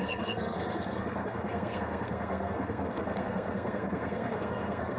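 An engine idling with a steady low hum under a hiss. In the first second and a half a quick run of short, high chirps sounds over it, and two faint clicks come a little past three seconds in.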